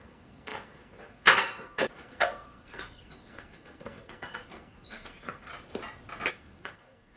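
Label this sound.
cordless drill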